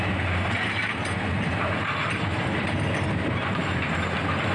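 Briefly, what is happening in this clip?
Hydraulic excavator's diesel engine running steadily under load while it moves large breakwater rocks, with occasional knocks of rock on rock.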